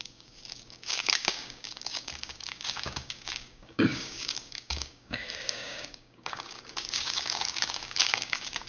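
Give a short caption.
Foil wrapper of a Pokémon booster pack being torn open and crinkled in the hands, in repeated bursts of crisp rustling.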